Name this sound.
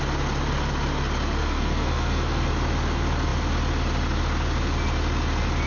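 fire truck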